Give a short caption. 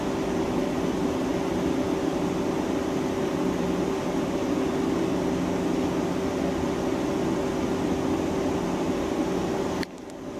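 Hyundai Kia SKT-250MS CNC turning center running: a steady machine hum with a constant mid-pitched tone over a rushing noise.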